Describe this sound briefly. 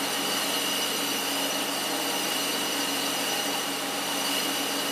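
Metal lathe running steadily as a lathe tool recuts a groove in a forklift clutch piston: an even machine hum with several held tones.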